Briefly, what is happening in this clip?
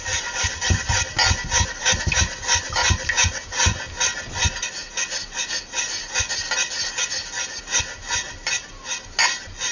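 Beads poured from a small plastic jar into a metal heart-shaped baking tin: a dense clattering patter of beads hitting and rattling in the tin.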